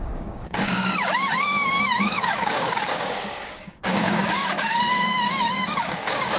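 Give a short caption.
Electric drill boring a hole through a steel block held in a vise: two stretches of a whining tone that wavers in pitch as the bit cuts, with a short stop between them.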